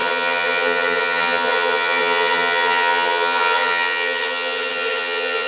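Router with a flush-trim bit running at speed, a steady high-pitched whine that holds its pitch throughout, as the bit trims plywood against a template.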